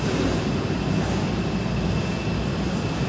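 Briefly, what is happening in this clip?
A steady low rumble with a thin, steady high whine over it.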